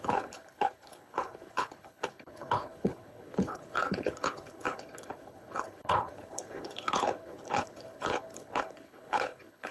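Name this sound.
chalk eating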